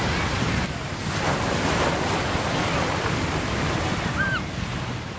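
Surf washing in, with wind buffeting the microphone; the sound swells and eases, then fades out near the end.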